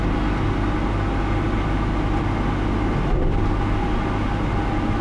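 Steady low electrical hum from the running measurement equipment, with a few faint steady tones above it, broken once by a short low thump about three seconds in.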